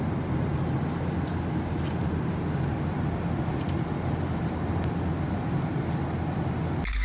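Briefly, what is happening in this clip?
Steady cabin noise of an airliner in flight: a low rumble with a few faint clicks from handling a cardboard snack box.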